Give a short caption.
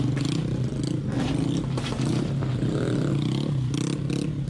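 Motorcycle engine running at a steady pitch, with frequent short clattering knocks over it.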